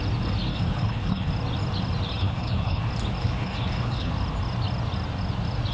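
Steady low rumble with a rapid, evenly repeated high chirping and short chirping calls over it, the sound of small animals calling outdoors. A single sharp click comes near the end.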